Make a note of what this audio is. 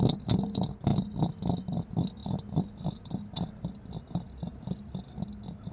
Soundscapes > Indoors
I shacked the earthen pot on hard surface and pot started waving and moving both side.